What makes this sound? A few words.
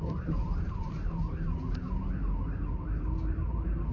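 siren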